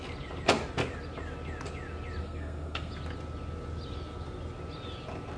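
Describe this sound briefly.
Large crescent wrench on the Land Rover's fan nut being tapped to tighten it.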